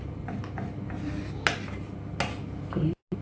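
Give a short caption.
Wooden spatula stirring a simmering curry in a metal frying pan, knocking and scraping against the pan several times.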